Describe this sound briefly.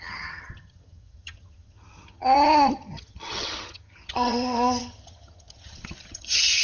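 Close-miked wet chewing of a soft swallow with egusi soup.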